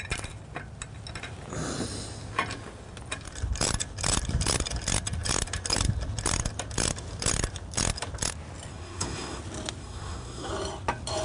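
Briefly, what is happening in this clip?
Steel parts clinking and clicking as hardware is fitted by hand under a steel beam.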